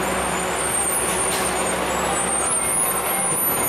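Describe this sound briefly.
Steady city street traffic noise with short vehicle-horn toots.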